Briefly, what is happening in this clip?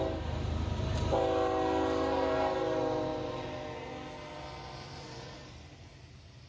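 Locomotive air horn sounding a multi-note chord in the long, long, short, long pattern of a grade-crossing signal, over the low rumble of the passing train. The rumble drops off after the last blast and the sound fades away.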